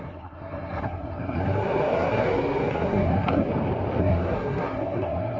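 Honda CB500X's parallel-twin engine pulling away from low speed, its pitch rising and then easing back as the bike gets going.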